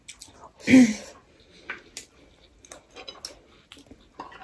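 Close-up eating sounds: chewing and lip smacks with small clicks of spoons on plates, and one brief louder breathy voice sound about a second in.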